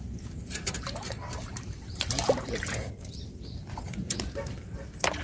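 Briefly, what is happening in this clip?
Water lapping and splashing lightly on a reservoir surface.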